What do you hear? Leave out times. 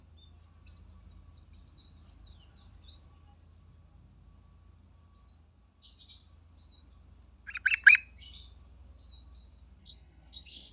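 Yellow-vented bulbul (trucukan) singing.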